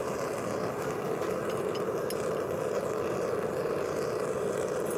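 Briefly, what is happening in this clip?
Gas burner of a metal-melting furnace running flat out with a constant, even rushing noise, firing a crucible of aluminum scrap.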